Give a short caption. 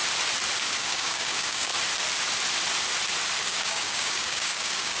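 Steady rain falling on a surface: an even hiss with an occasional sharper drop tick.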